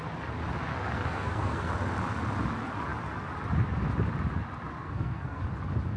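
A car passing on a street, its tyre and engine noise swelling to a peak about two and a half seconds in and fading, with wind buffeting the microphone.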